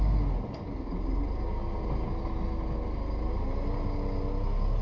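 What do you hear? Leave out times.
Side-loader garbage truck's automated arm emptying a wheelie bin.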